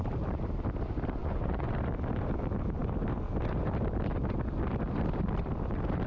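Steady wind rush buffeting the microphone of a moving motorcycle, a dense low rumble with the bike's running noise underneath.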